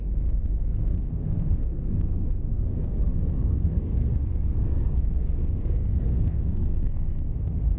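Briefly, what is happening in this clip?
Jet airliner's engines at takeoff power heard from inside the cabin: a loud, steady deep rumble through the takeoff roll up to lift-off.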